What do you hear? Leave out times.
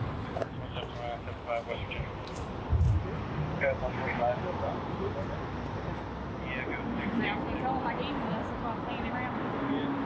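Steady roadside traffic noise from passing cars and trucks.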